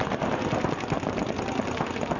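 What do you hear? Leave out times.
Paintball markers firing rapidly, many shots overlapping in a dense, unbroken stream of pops.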